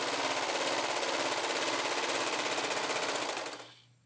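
Brother serger (overlocker) running at speed, stitching and trimming the edge of the towel fabric, then stopping shortly before the end.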